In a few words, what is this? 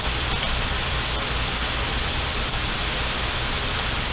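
computer mouse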